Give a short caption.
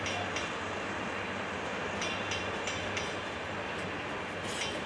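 Container freight train's wagons rolling past, a steady rumble with irregular metallic clicks and clatter from the wheels on the track.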